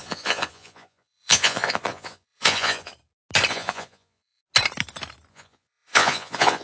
A couple of roof top ceramics break from impact. Recorded with a Sony PCM D100. Enjoy!